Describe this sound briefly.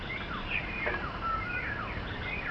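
Many birds chirping without pause, a dense run of short, quick calls that overlap one another, over a low steady rumble.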